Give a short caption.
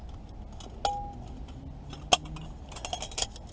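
Thin steel plates of a flat-pack folding camping stove clinking and clicking against each other as they are handled and slotted together, an irregular string of metallic clicks.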